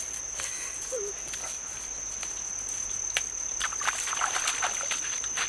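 A steady, high-pitched insect drone, with bare feet stepping on wet gravel and splashing in shallow water in the second half.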